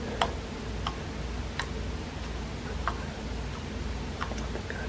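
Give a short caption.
Rubbery blue flubber slime poked and pressed by fingers in a glass bowl, giving faint, irregular sticky clicks over a low steady hum.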